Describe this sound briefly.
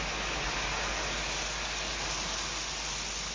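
N gauge model freight train of container wagons running on the track: a steady whir of its small motor and wheels rolling on the rails over a constant low hum.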